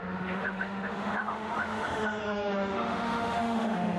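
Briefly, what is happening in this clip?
Engines of a pack of racing hatchbacks, Peugeot 206 GTis among them, driving through a corner: several engines overlap, their pitch dropping and rising again and again as the cars pass one after another.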